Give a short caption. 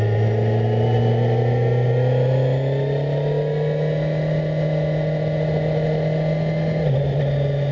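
Onboard sound of a 2018 Kawasaki Z1000SX's inline-four engine under way.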